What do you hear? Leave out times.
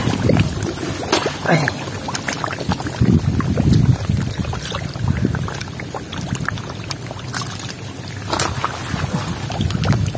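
A man wading and groping through waist-deep mud and shallow water: irregular sloshing and squelching with scattered sharp smacks and splashes.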